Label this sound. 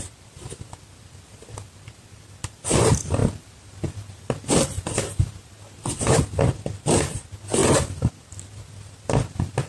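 thread through fabric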